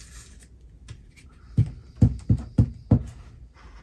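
Five quick light thumps on a tabletop, about three a second, from paper craft pieces being handled and pressed down. They start about halfway through, after a quiet stretch.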